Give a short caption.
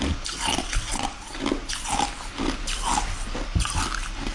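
A person biting and chewing mouthfuls of crushed coloured ice, with close, repeated crunches coming irregularly throughout.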